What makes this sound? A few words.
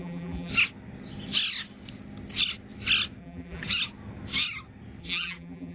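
nestling bird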